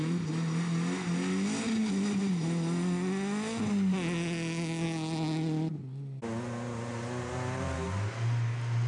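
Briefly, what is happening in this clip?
Rally cars' engines revving hard, one car after another: the engine note climbs and drops again and again through gear changes and lifts.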